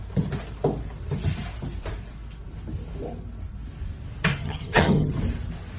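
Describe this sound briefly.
Light knocks and footsteps in a room.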